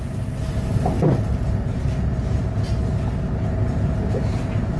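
A kitchen cupboard door knocking about a second in, with a second knock near the end, over a steady low hum. The cupboard is opened while fetching the spices for the sauce.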